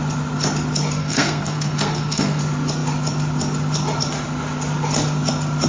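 Grooming scissors snipping through a poodle's curly coat, trimming the hair of its topknot in short cuts at an uneven pace, about three snips a second.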